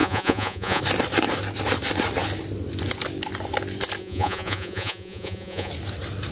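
Hands squeezing and kneading soaked, mushy Medicare White soap in thick lather, making wet squishing and dense crackling of foam in repeated bursts. It eases off for a couple of seconds near the end, then comes back louder.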